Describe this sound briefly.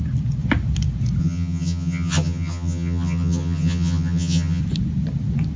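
Young Havanese puppies mouthing and chewing on each other.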